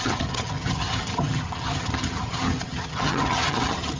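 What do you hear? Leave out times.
Soaked, mushy soap and foam being squeezed and kneaded by hand, a wet crackling squish that comes in waves.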